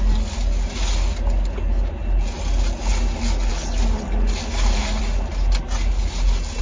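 A low, pulsing rumble inside the car cabin, with light scrapes and clicks of a plastic fork in a foam takeout container.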